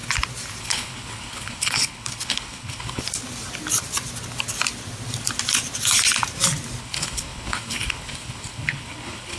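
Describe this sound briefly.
Origami paper being folded and creased by hand: faint, irregular crinkles and crackles of the paper, coming in clusters.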